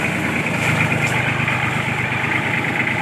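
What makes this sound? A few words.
tractor engine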